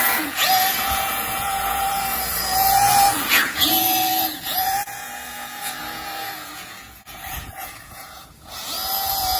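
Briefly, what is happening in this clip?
Arrma Infraction 8S brushless electric RC car driving fast on wet asphalt: a high motor and drivetrain whine that rises and falls with the throttle over a hiss, swelling each time the car passes close and fading as it drives away.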